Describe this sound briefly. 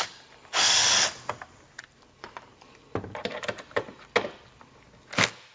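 Cordless drill with a T30 Torx bit backing out the two screws that hold a taillight.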